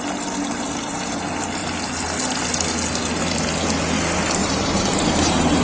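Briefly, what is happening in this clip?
Thin stream of water from a stone fountain's metal spout splashing steadily into the basin below.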